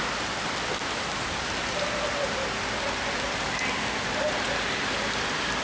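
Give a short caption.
Rain falling: a steady even hiss with scattered ticks of single drops.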